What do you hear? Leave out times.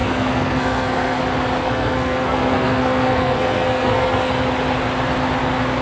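Idling vehicle engine: a steady hum with two constant tones over a noisy bed.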